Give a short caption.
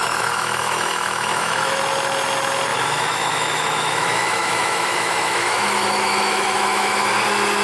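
Restored Sunbeam Mixmaster Model 12 stand mixer's motor switched on, beaters spinning, its whine stepping up in pitch as the dial is turned through the speeds and getting louder at the top speeds.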